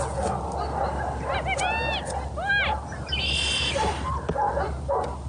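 Two short, faint animal calls that rise and fall in pitch, about one and two seconds in, followed by a brief buzzy high note and a couple of sharp clicks near the end.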